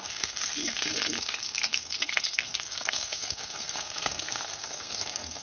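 An egg frying in hot oil in an aluminium wok, sizzling with dense crackling and spitting, while a spatula works in the pan. The sizzle cuts off suddenly near the end.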